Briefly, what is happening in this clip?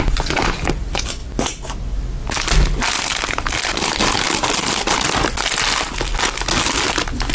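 Plastic and foil snack packaging crinkling and rustling as it is handled, with dry hamster treats rattling in irregular crisp crackles.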